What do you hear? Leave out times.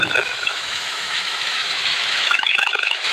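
Sauce and sliced vegetables sizzling and frying in a wok, with a metal spatula scraping and stirring against the pan.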